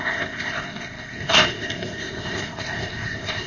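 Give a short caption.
Toy train engines and wooden track pieces clicking and knocking against a wooden table as they are handled.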